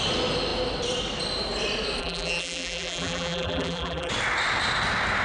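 Basketball game on a wooden gym floor: sneakers squeaking in short high chirps as players cut and stop, with the ball bouncing.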